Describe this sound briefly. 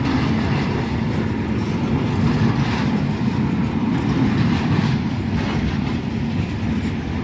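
Container freight train wagons rolling past at close range: a steady low rumble of steel wheels on rail, with repeated clicks as the wheels pass over the track.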